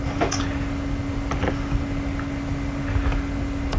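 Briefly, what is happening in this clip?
A few faint computer mouse clicks, scattered and irregular.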